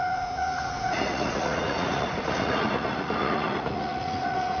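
A passenger train passing over a level crossing, its wheels clattering loudly on the rails from about a second in until near the end. The crossing's warning signal sounds a steady tone before the train noise and comes through again as it fades.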